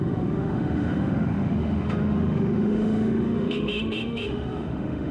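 Motorcycle engine running steadily while riding through traffic, with four quick horn beeps about three and a half seconds in.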